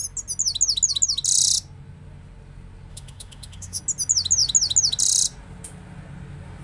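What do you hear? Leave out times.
Caged grey-crowned goldfinch singing: phrases of rapid, high twittering trills.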